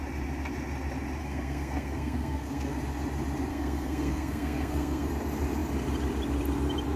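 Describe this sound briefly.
Tracked rice combine harvester running as it cuts standing rice.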